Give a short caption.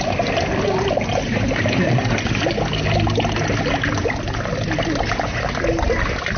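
Water trickling steadily from a stone turtle spout into a small stone basin.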